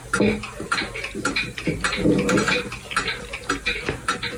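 31-day pendulum regulator wall clock ticking faintly, a run of short sharp clicks, while its minute hand is being pushed round by hand toward the hour.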